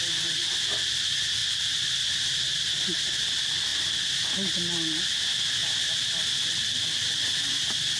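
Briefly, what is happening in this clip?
Steady insect chorus: an even, high-pitched drone with faint scattered low sounds beneath it.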